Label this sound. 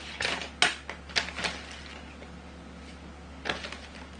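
plastic packaging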